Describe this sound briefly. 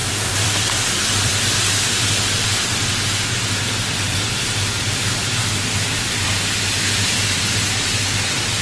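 Model trains running on track.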